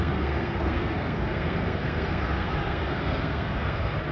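The CFM56-7B turbofan engines of a Boeing 737-700 airliner, running at a steady level and heard from a distance as an even rushing noise.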